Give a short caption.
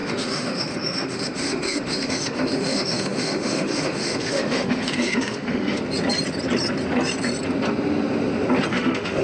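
Tata Hitachi ZAXIS 220LC crawler excavator working close up: steady diesel engine and hydraulic noise, with frequent metallic clanks and rattles.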